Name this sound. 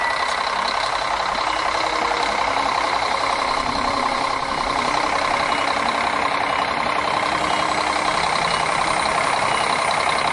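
engine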